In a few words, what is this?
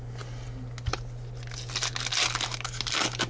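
card pack wrapper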